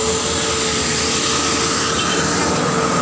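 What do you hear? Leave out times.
Small tanker truck's engine labouring up a steep, slippery grade, growing steadily louder as it comes closer, with steady whining tones over the rumble.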